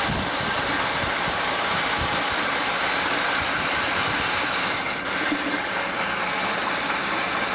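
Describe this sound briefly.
Several EMD GP9 diesel locomotives (two-stroke 567 engines) run steadily at low speed, with their wheels rolling over the rails. Irregular low thumps come through at intervals, the mark of a flat spot on a locomotive wheel, which is why the train is held to about 25 mph.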